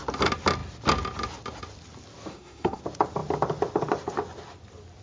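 Cloth wiping and rubbing over plastic bumper trim, with glove rustles and small clicks: a run of short scratchy strokes, busiest about a second in and again around three seconds in.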